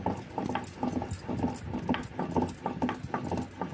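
Stone pestle worked back and forth on a flat grinding stone (sil-nora), grinding mustard seeds to a paste: rhythmic gritty scraping strokes with clicks, about four a second.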